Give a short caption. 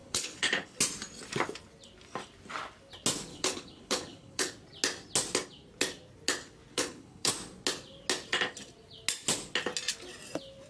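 Hand hammer striking a red-hot leaf-spring steel blade on a round steel anvil post.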